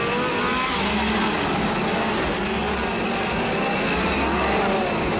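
Chainsaw engines revving up and down amid crowd noise.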